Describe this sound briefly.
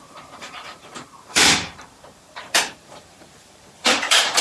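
Hard plastic clicks and clacks from a Nerf Fortnite SP-L blaster being worked by hand.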